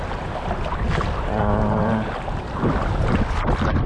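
Wind buffeting the microphone over sea water sloshing around a wading angler, with a short pitched sound near the middle, like a brief hum.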